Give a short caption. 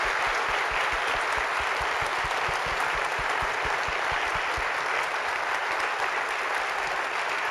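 Large audience applauding steadily.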